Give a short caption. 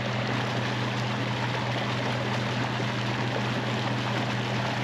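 Warm water discharge gushing from an outlet into the river: a steady rush of pouring, churning water with a constant low hum underneath.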